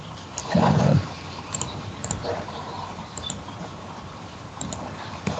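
A few faint, scattered computer mouse clicks. About half a second in there is one brief, louder muffled sound.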